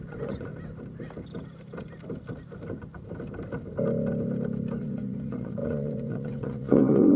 Soundscapes > Nature
Piano inside a abalone shell 06/28/2023
experiment, field-recordings, outdoors, piano, prepered